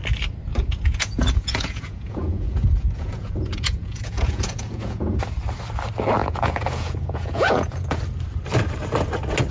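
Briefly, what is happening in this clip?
Gear being handled and put away in a truck's storage compartment: irregular clinks, rattles and rustling of small items, with a faint low hum underneath.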